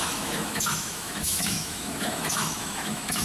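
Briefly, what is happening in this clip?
Automatic bowl seaming machine (can seamer) running in its sealing cycle.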